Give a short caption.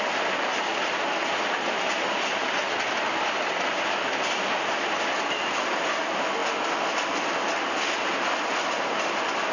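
Chestnut sorting line running: a loud, steady mechanical clatter from the conveyor belt and machinery, with chestnuts rattling along the belt.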